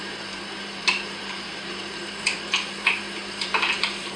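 Black mustard seeds spluttering in hot mustard oil: a handful of sharp, sparse pops, a lone one about a second in, then coming more often toward the end.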